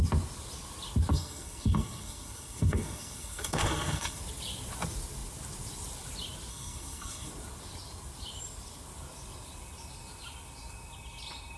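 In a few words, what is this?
impacts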